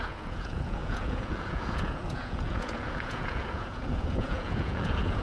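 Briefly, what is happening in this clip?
Wind buffeting the microphone of a camera riding on a mountain bike at speed down dirt singletrack. Under it are tyre rumble and frequent clattering knocks as the bike jolts over the trail.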